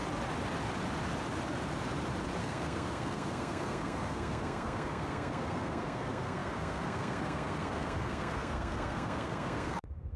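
Fast mountain stream rushing over rocks: a steady, even roar of whitewater that cuts off suddenly near the end, leaving a quieter low rumble.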